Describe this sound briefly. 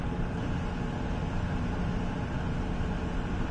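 Light rail train running, a steady rumble with a low, even hum.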